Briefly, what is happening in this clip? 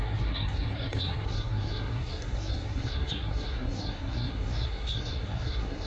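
Outdoor background sound.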